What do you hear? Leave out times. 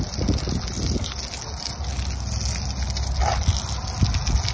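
Water from a hose spraying against an alloy wheel and tyre, rinsing off the wheel cleaner.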